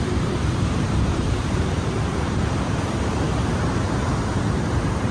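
Ocean surf washing steadily onto a sandy beach, an even, unbroken rush of waves.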